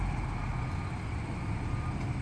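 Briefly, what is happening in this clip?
Diesel engine of a plow-equipped dump truck running.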